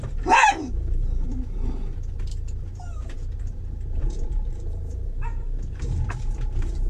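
A pet animal gives one short, sharp cry just under half a second in, over the low, steady running of the motorhome's engine as it drives slowly.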